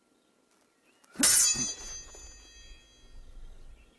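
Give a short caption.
Steel sword blades clashing.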